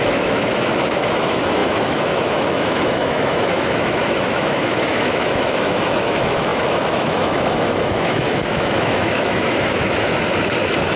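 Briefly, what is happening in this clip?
Barron Falls in full flood: a steady, heavy rush of floodwater pouring over rocks and down the gorge.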